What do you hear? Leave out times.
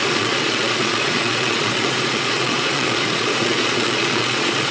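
Stand mixer running steadily, a little loud, whipping water and egg white protein powder into a foam that is starting to stiffen.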